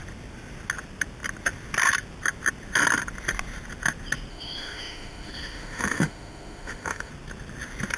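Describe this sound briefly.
Metal chainsaw files and tools clinking, and a plastic toolbox and filing-guide case clacking, as the sharpening kit is packed away: scattered sharp clacks and rattles in bunches.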